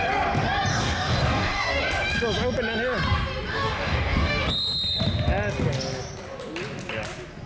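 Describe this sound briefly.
Indoor gym sounds of a youth basketball game: spectators and players shouting and cheering without clear words, and a basketball bouncing on the hardwood floor.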